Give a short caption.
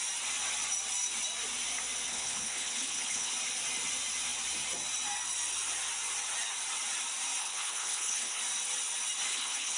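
Sawmill band saw ripping lengthwise through a mahogany log.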